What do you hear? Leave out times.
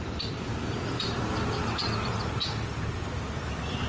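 Outdoor ambience: many short, sharp high ticks at irregular intervals.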